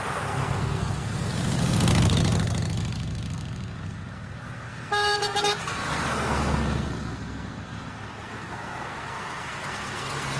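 Classic cars and a motorcycle driving past one after another, each engine swelling and fading, with the loudest pass-by about one and a half seconds in. A car horn toots briefly about four and a half seconds in.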